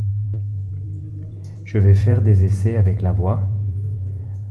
Rimogne, France - Singing underground mine
Into the underground slate quarry, I found a reverberation tunnel. It's always the same : small tunnel, smooth walls, everything straight ahead, a ceiling diminishing very slowly. Only one place works and considering that the tunnel is big or small, only one note works. In order to show aporee audience how sounds reverberate in a slate quarry, I sing a few notes. Unederground mines are so funny !
February 2018